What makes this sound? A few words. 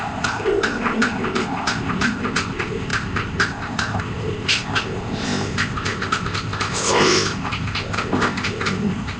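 presentation remote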